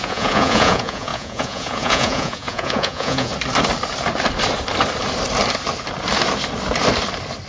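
Irregular light knocks and clicks with rustling, a few sharper knocks standing out among them.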